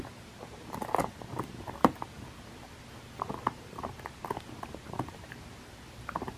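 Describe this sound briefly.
Basset hound gnawing on a chew, its teeth making irregular crunches and clicks.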